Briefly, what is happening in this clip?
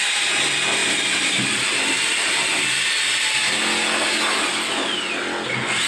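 A power tool running continuously during bathroom ceiling installation.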